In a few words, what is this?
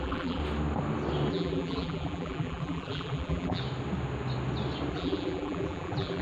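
bird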